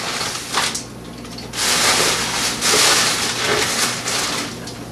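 Plastic packaging and bubble wrap crinkling and rustling as hands dig through a cardboard box, with a few small clicks and then two longer stretches of rustling about two and three seconds in.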